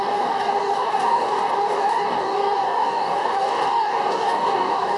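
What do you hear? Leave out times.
Steady, unchanging droning hum with a few faint ticks, like a fan or other machine running.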